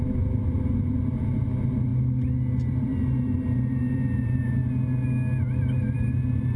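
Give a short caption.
Twin Pratt & Whitney PT6A-135A turboprops of a Beechcraft King Air C90GTx at takeoff power, heard inside the cockpit: a loud, steady propeller drone through the takeoff roll and climb-out.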